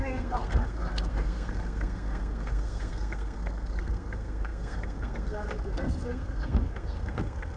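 Van engine running, heard from inside the cab as a steady low hum, with a few brief snatches of voices.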